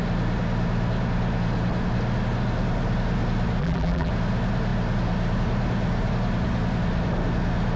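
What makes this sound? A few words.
boat engine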